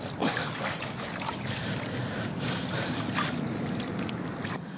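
A pike of about 5 kg splashing in shallow water as it is held and released by hand: irregular splashes and sloshing from the fish and hands. The splashing stops suddenly near the end.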